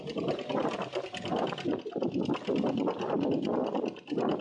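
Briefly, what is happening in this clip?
Kubota ZT155 single-cylinder diesel on a two-wheel walking tractor running with a rapid, even chug while it pulls a plough through wet paddy mud, its loudness rising and falling.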